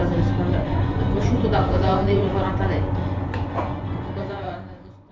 Kaffeebar, Dolce, Süsses, Amaretti, Café lungo, Panforte, Grappa